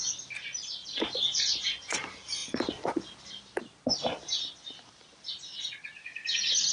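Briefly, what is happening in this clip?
Birds chirping in the background, in short bursts of high calls, with scattered sharp clicks and crackles over the top.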